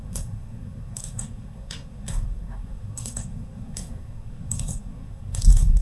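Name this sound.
computer mouse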